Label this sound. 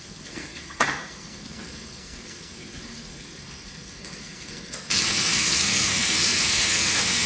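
frying pan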